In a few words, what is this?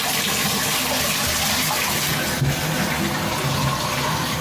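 running water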